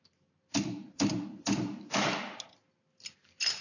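Paintless dent repair slide hammer: its sliding weight slammed against the stop four times about half a second apart, jerking on a glue tab stuck to a dent in a car's body panel. Two lighter knocks follow near the end.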